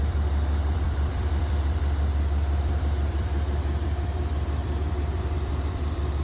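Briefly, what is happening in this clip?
GE P32AC-DM diesel locomotive idling: a steady low drone from its 12-cylinder diesel engine.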